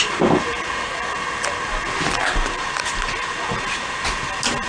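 A few light knocks and clicks, spaced irregularly, over a faint steady hum.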